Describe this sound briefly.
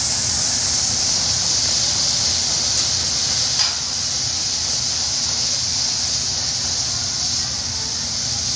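Steam hissing and sizzling off a hot teppanyaki griddle as it pours from an onion-ring volcano, over a steady low hum.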